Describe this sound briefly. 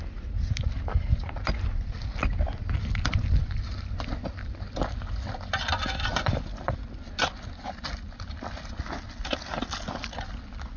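A hand digging tool chopping into stony soil at the base of a freshly planted sapling.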